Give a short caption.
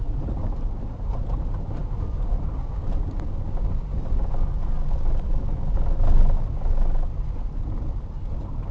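Dacia Logan driving slowly down a rough dirt mountain road: a steady low rumble of engine and tyres on the rutted surface, with a few knocks and thuds as the car goes over bumps.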